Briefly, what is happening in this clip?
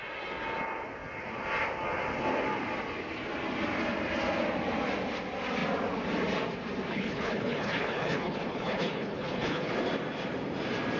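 Boeing 737's twin turbofan engines passing overhead on the climb-out after takeoff.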